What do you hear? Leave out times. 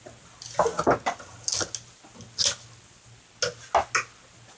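Irregular clicks and knocks of clothes hangers and garments being handled.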